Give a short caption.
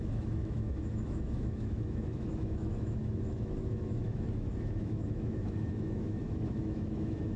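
Airbus A330-300 airliner at takeoff, heard from inside the cabin: the twin jet engines are running at takeoff power, a loud steady rush of noise with a low, steady hum under it, through the takeoff roll, liftoff and initial climb.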